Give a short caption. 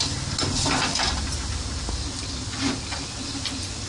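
Coriander seeds, cumin and other whole spices sizzling in a little oil in a black iron kadai.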